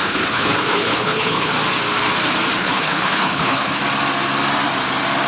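Off-road 4x4's engine running steadily at a fairly constant pitch, pulling the vehicle slowly through deep mud.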